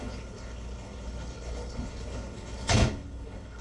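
A reptile enclosure being shut: one sharp, loud knock about two and a half seconds in, over faint low room noise.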